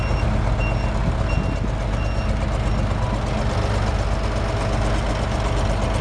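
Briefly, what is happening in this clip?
1988 Volvo FE615 truck's 5.5-litre inline-six turbo diesel running as the truck moves.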